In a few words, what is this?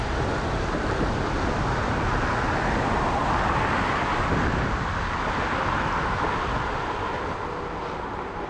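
skateboard wheels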